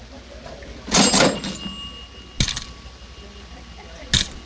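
Two sharp metallic clinks in quick succession about a second in, followed by a faint ringing tone that hangs for a couple of seconds. Two more single sharp clicks come later.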